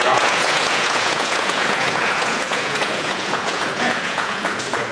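Audience applauding, breaking out suddenly and thinning out gradually toward the end.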